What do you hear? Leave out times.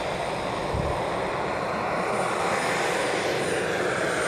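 Large-scale RC Mi-24 helicopter in flight, its Pahl Taurus two-stage turbine giving a steady high whine over the chop of its five-blade main rotor.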